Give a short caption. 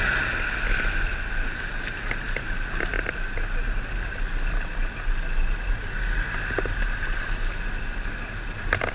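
Boat motor running steadily at speed over the water.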